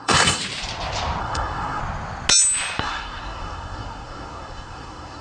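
A custom AR-15 with a .223 Wylde barrel fires a single shot. About two seconds later a hanging steel target plate is hit with a sharp clang that rings briefly.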